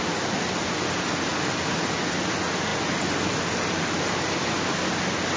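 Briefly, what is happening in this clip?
Heavy rain falling steadily onto floodwater, an even, unbroken hiss.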